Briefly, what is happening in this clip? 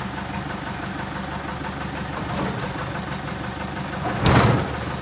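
Six-wheeler mini dump truck's engine running as the truck is driven.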